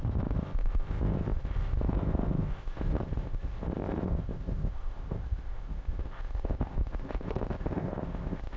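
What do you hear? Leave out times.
Loud, gusting wind rumble buffeting the microphone of a moving cyclist's camera.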